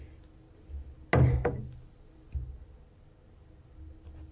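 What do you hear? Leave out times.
A few separate knocks.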